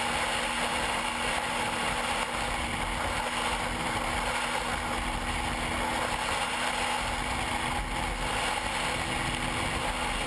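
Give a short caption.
Motorcycle running at a steady pace, its engine holding a constant note under a steady rush of noise.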